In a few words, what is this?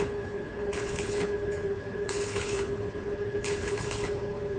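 stick welder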